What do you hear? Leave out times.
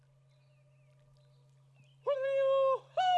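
A voice gives two wordless alpine calls.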